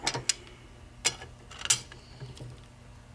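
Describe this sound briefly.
Irregular metallic clinks and clicks of a wrench and hand tools against the nut and shaft of a tractor rear pinion assembly, as the pinion nut is snugged up to set bearing preload.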